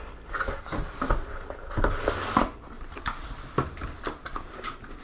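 Cardboard boxes being handled: a retail software box rubbing and sliding against its brown cardboard outer box, with light knocks as it is set down and turned over on a wooden table, and a longer scrape about one and a half seconds in.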